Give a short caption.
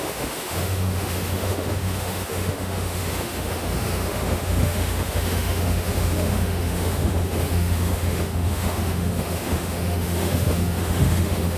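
A speedboat under way: its engine drones under wind buffeting the microphone and water rushing against the hull.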